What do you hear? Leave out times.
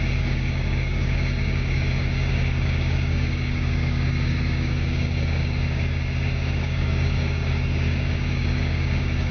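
Engine of a small motorised aircraft, such as an ultralight or paramotor, running steadily in flight and heard on board.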